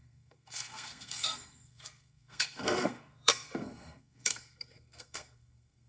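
Steel mounting bolts, spacers and nuts clinking and knocking against a brake booster's bracket as they are fitted by hand: irregular metallic clicks, with the loudest knock about three seconds in. A steady low hum runs underneath.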